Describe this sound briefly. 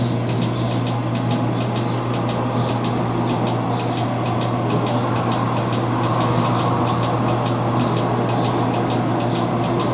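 Steady low electrical hum with faint, regular ticking over it.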